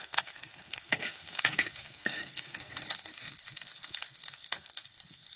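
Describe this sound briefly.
Small whole fish frying in oil in a flat iron pan, sizzling, with a metal spatula scraping and clicking against the pan as the fish are turned and lifted out.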